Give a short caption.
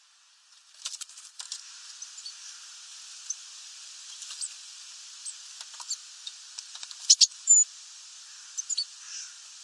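Great tits pecking and hammering at sunflower seeds on a wooden feeder tray: irregular sharp taps and scratchy clicks.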